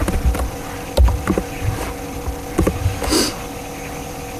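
Scattered keystrokes on a computer keyboard: a handful of separate clicks spread over the first three seconds, the loudest about a second in, over a faint steady hum.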